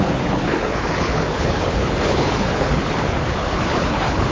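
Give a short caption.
Rough sea surf breaking and washing over a rocky shore, a steady rushing noise, with some wind on the microphone.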